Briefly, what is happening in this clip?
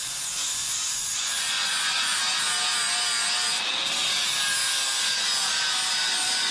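Corded Milwaukee angle grinder with a flap sanding disc grinding the steel edge of an axe head.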